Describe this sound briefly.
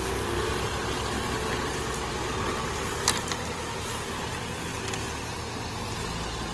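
Kubota M6040SU tractor's four-cylinder diesel engine running steadily while the tractor works a rotary tiller through a flooded rice paddy.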